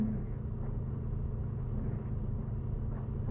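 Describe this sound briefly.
Semi truck's diesel engine idling, a steady low hum with a few faint brief noises over it.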